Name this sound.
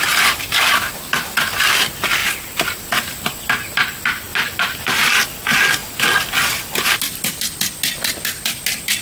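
trowel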